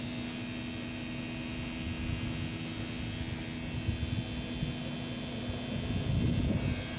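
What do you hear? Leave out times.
Small cordless electric pet trimmer running steadily as it clips the short hair around a Shih Tzu's eyes.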